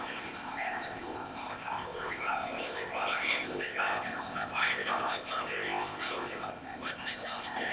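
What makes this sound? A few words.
chatter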